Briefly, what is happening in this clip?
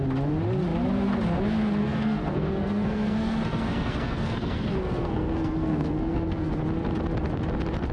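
Peugeot 106 autocross car's engine heard from inside the stripped cabin, revving up and dropping back over and over as it accelerates, shifts and slows for corners on a dirt track, over a steady rush of tyre and chassis noise.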